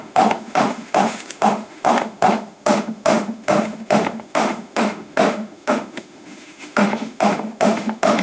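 A hand-held stone knocking repeatedly against a child's plastic toy bicycle wheel, about two and a half sharp knocks a second, with a brief pause about six and a half seconds in.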